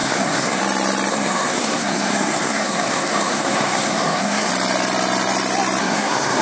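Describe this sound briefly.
Diesel tractor engines of a New Holland 3630 and an Arjun Novo 605 running steadily under heavy load as the two tractors pull against each other in a tug of war.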